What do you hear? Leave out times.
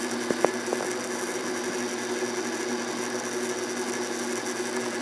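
Electric sewing-machine motor belt-driving spinning spheres on bearing-and-shaft assemblies: a steady whirring hum with a whine.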